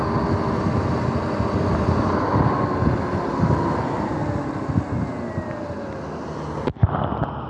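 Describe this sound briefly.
Riding an electric bike on a wet road: loud wind rush and road noise, with the motor's steady whine underneath.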